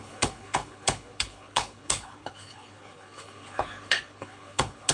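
Heavy cleaver chopping marinated duck on a round wooden chopping block: sharp, evenly spaced strokes about three a second, a pause of a little over a second around the middle, then more strokes.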